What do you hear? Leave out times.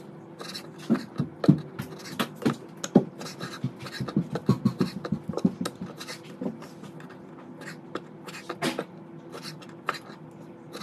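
A chef's knife slicing boneless chicken thighs on a wooden cutting board, the blade cutting and tapping the board in irregular strokes.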